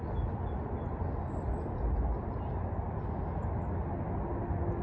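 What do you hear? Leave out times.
Steady low rumbling background noise.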